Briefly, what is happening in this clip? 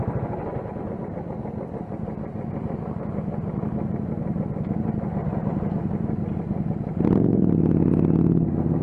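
Motorcycle engine running on the move.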